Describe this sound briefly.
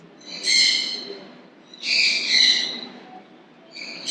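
A bird repeating a high-pitched call.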